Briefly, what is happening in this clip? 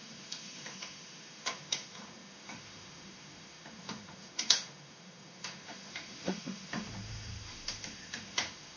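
Irregular small metal clicks and taps of hand tools and loose parts as the front plate is worked off an outboard motor's powerhead, with a few sharper clacks among them.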